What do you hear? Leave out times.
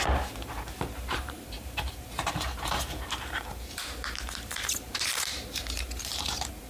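Cardboard Apple product boxes being handled and opened by hand: seal strips tearing, packaging rustling and lids sliding, with many sharp taps and clicks in between.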